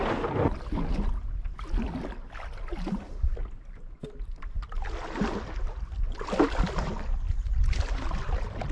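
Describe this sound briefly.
Canoe paddle strokes.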